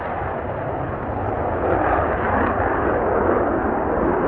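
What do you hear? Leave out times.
F-2 fighter's General Electric F110 turbofan running at full afterburner on takeoff and climb-out: loud, steady jet noise.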